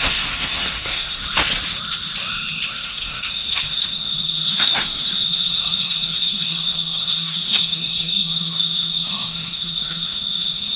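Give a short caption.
Night chorus of frogs calling in runs of short rising chirps over a steady high-pitched drone of insects. A few sharp clicks and knocks as camp gear is handled.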